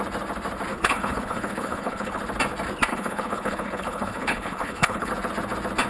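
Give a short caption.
1937 John Deere hit-and-miss engines running while turning gear-driven ice cream freezers.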